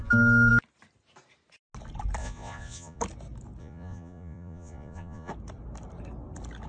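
A short bit of a plucked, whistled tune cuts off. After a second of silence, water splashes and drips lightly with small clicks over a steady hiss as a corgi puppy paws at and dips its face into a small plastic tub of water.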